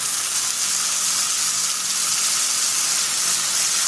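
Flood coolant from three nozzles of a Tormach PCNC 1100 mill running at full flow, making a steady hiss and splash as the streams hit the enclosure walls. A low steady hum sits underneath.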